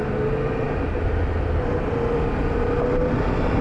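Triumph Tiger 1200 Rally Pro's three-cylinder engine running steadily as the bike picks its way slowly through ruts on a dirt trail, with wind and tyre noise on the onboard microphone; the sound grows slightly louder toward the end.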